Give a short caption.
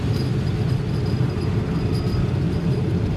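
Passenger train running at speed, heard from an open carriage window: a steady rumble of wheels on rail with scattered clicks.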